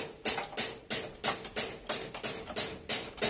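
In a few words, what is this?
ratchet wrench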